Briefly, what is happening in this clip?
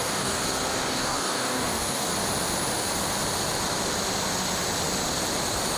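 Airflow rushing over a Bixler 2 RC plane's onboard camera in flight, with a high whine from its brushless motor and propeller.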